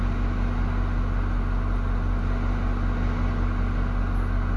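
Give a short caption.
New Jersey Transit diesel train standing at the platform, its engine idling in a steady low drone.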